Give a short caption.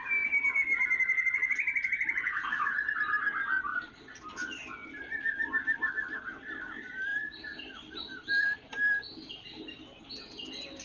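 White-rumped shama (murai batu) mating call.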